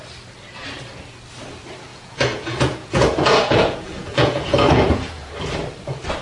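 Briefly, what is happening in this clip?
Flat bar prying at old wooden boards and nails.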